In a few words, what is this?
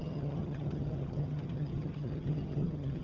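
thunder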